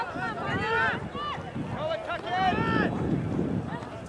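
Several high-pitched voices shouting and calling out in short, rising-and-falling cries, overlapping in two clusters, with wind rumbling on the microphone.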